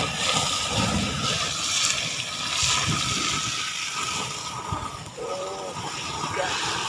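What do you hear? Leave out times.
Oil sizzling and spitting in a small pan over a wood fire as coconut worms fry, stirred with a stick.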